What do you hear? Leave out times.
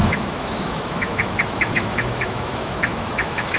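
Dark bush cricket stridulating: brief, high-pitched chirps repeated at irregular intervals.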